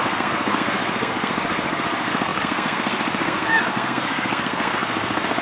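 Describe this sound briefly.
A motor running steadily with a fast, even pulse, mixed with a noisy background and faint voices of people around.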